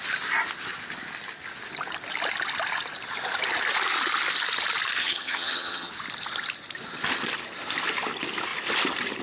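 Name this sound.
water splash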